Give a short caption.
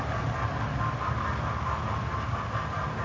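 Model trains running on the layout's track: a steady rumble of wheels on the rails.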